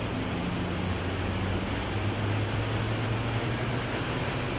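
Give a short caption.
Hyundai Starex CRDi diesel van running under load on a chassis dynamometer: a steady engine note buried in heavy roller and tyre noise, growing slowly louder.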